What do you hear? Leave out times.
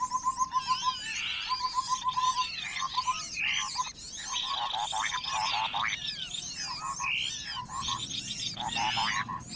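Dense chorus of songbirds, a cucak kopi lure call mixed with small birds, all calling over one another.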